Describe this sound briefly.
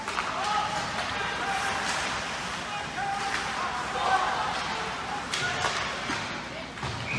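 Ice hockey play in a rink.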